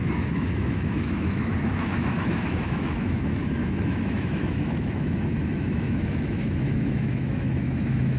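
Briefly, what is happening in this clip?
Freight cars of a long mixed freight train rolling steadily past a grade crossing: a continuous heavy rumble of wheels on the rails.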